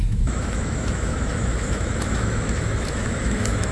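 Steady outdoor background noise over a low rumble. It cuts in abruptly about half a second in and then holds evenly.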